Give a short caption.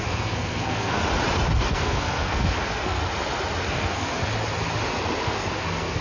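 Small sea waves breaking and washing onto a sandy shore, a steady hiss of surf.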